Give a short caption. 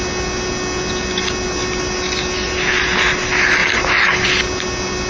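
Steady electrical hum with a low tone and fainter higher whines above it, broken by a few faint clicks and rustles.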